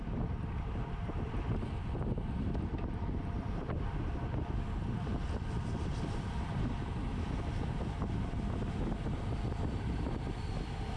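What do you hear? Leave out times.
Steady wind rushing over the microphone, as when riding a racing bicycle at speed, with faint steady tones underneath.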